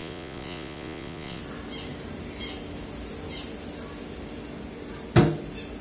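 Kitchen knife cutting raw chicken breast on a plastic cutting board, with one sharp knock about five seconds in. Faint, short high chirps recur throughout.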